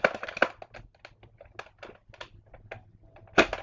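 Plastic toy dart blaster with a red multi-barrel cluster, handled close to the microphone: an irregular run of clicks and rattles, with a louder knock a little past halfway.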